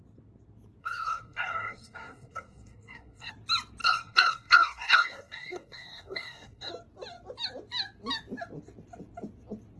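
A four-week-old puppy whimpering and yipping: a run of short, high cries that rise and fall in pitch, starting about a second in, loudest in the middle, then growing lower and fainter.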